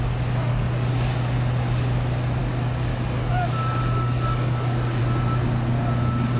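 A large engine running steadily, a low even drone. About three and a half seconds in, a thin high tone joins it, holding in long stretches with short breaks.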